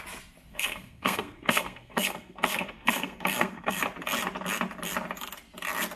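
Hand socket ratchet clicking as it undoes a coarse-threaded bolt from a plastic headlamp housing, in short even strokes about two a second.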